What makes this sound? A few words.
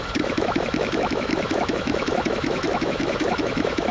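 overlapping audio clips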